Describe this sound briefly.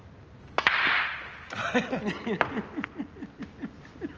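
Snooker balls on a cloth table.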